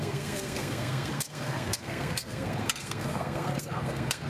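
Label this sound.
spatula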